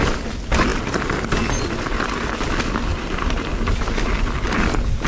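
Electric mountain bike ridden over a rough trail: steady wind rush on the microphone, with the tyres and bike rattling over the ground.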